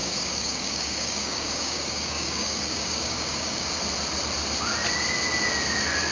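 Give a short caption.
Steady background hiss.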